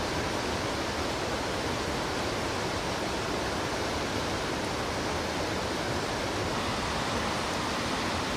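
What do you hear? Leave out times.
A fast mountain river rushing over rocky rapids, a steady, unbroken noise of whitewater.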